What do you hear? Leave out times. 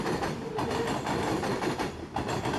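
Freight cars rolling past at close range: steel wheels running on the rails, loud and steady.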